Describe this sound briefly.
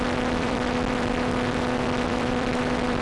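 Steady hiss with a constant low hum tone and its overtone, unchanging throughout: the background noise of the analog FPV video link's audio channel.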